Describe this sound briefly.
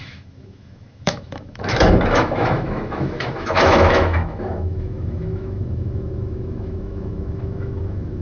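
Elevator with stainless-steel sliding doors: a couple of sharp clicks.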